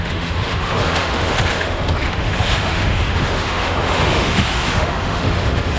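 Wind rumbling on the microphone over choppy sea and small breaking waves, with the splash of kayak paddle blades dipping into the water.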